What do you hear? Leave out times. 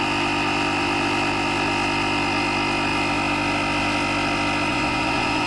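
Built-in air compressor of a CAT CJ1000DXT power station running steadily as it inflates a car tire, nearly at its 32 psi setting; a bit noisy.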